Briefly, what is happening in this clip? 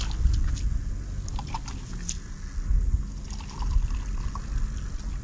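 Water poured from a plastic bottle into a small cup, with wind rumbling on the microphone.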